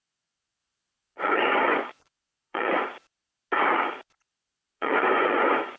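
Four short bursts of hiss over a space-to-ground radio loop, each cutting in and out abruptly with dead silence between; the last and longest comes about five seconds in.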